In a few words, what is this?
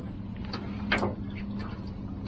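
knocking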